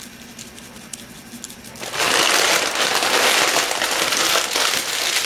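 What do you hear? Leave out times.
Baking paper being folded and crumpled around a whole fish in a metal roasting tray.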